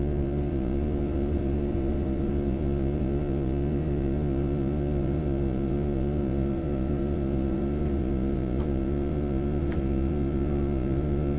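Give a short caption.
Rolls-Royce Trent 700 turbofan engine of an Airbus A330-200 at thrust while climbing after takeoff, heard inside the cabin by the window. It makes a loud, steady drone of many held tones over a deep rumble.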